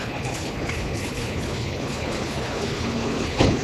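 Steady traffic and engine noise, with one sharp thump a little before the end.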